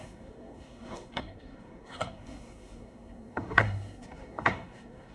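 Small wooden craft pieces handled and set down on a tabletop: scattered light clicks and knocks, the loudest a little under four seconds in.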